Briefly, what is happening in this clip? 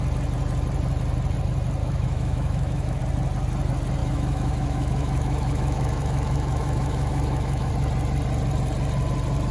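2006 Subaru STI's turbocharged 2.5-litre flat-four idling steadily. It runs smoothly on cylinder four, its misfire cured by replacing fouled spark plugs.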